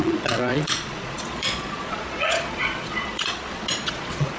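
Spoons and forks clinking against plates, about five sharp clinks spread through the stretch, with a short rising whine in the first second.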